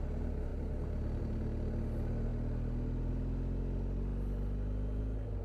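BMW R1250 GS Adventure boxer-twin motorcycle engine running steadily at low speed, its pitch rising slowly over a few seconds, heard through a helmet microphone.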